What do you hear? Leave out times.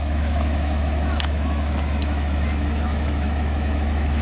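Steady low drone of a boat's engine heard from on board.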